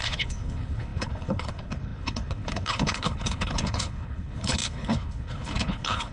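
A ring of keys jangling, with a run of short metallic clinks as a key is worked in a Paclock steel puck lock.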